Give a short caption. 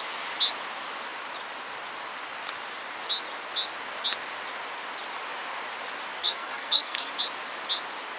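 Great tit singing.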